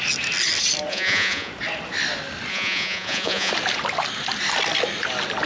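A spinning reel being wound in while a hooked fish is played beside a kayak, with scattered sharp clicks of reel and rod handling in the second half.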